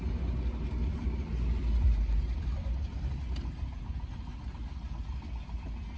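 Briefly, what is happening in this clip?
Car engine running and low road rumble heard from inside the car's cabin while driving slowly.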